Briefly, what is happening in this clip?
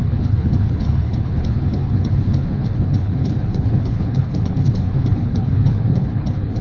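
Moving car heard from inside the cabin: a steady low rumble of road and engine noise.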